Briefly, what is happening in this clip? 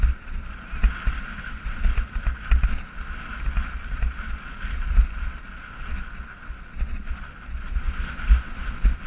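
Mountain bike descending a rocky dirt trail, heard on an action camera's microphone: wind buffeting the mic in uneven gusts, with tyres crunching on gravel and the bike rattling and clicking over stones.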